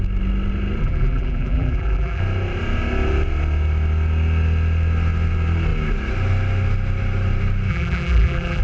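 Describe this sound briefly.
BMW twin-cylinder motorcycle engine running under way, its pitch rising and falling several times as the throttle opens and closes and the gears change, over a steady low rumble of wind and road.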